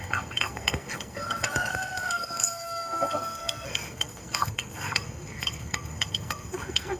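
Chickens pecking food from a dish, a scattered run of light clicks and clinks. A rooster crows once, faint, a long steady call from about one and a half to four seconds in.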